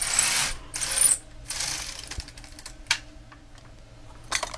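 LK 150 knitting machine carriage being pushed back and forth across the plastic needle bed, knitting rows: a rattling swish on each pass as the needles are worked, with a few sharp clicks later on.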